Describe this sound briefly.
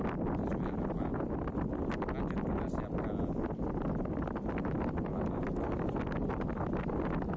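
Strong wind buffeting the microphone: a steady, loud low rumble with scattered crackles, which drowns out the voice.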